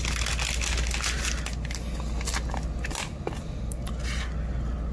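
Trading cards being handled: a quick run of light rustles and clicks over the first two seconds, then sparser ticks, with one sharper click about three seconds in.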